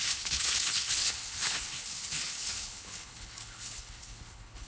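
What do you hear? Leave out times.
Footsteps of a man and his dog walking through dry fallen leaves on a forest floor, rustling and crackling, loudest early on and fading as they move away.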